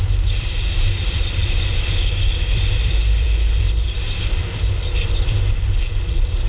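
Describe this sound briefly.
A car driving, heard as a steady low rumble of wind and road noise on the camera's microphone, with a faint higher whine at times.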